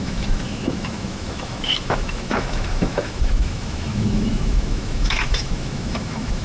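Split firewood knocking and clunking as pieces are set by hand onto a stacked woodpile: irregular wooden knocks every half second to second, with a louder pair about five seconds in.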